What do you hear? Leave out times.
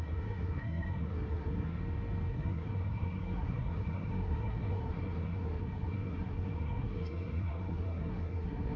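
Steady jet engine and airflow noise heard inside an airliner cabin on final approach: a deep rumble with several steady whining tones from the engines.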